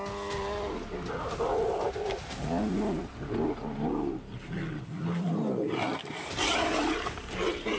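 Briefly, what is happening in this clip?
Two Bengal tigers, one of them white, growling and roaring as they fight, a string of harsh calls that rise and fall with short breaks between them.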